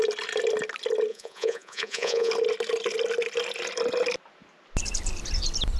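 Spring water trickling and splashing into a plastic bottle, with a steady hollow ringing note from the bottle as it fills. The pouring stops about four seconds in, and after a brief silence a low rumble takes over.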